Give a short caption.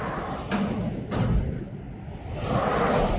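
Front-loader garbage truck emptying a dumpster: the raised metal dumpster bangs against its stops.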